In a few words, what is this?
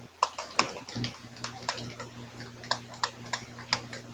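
stylus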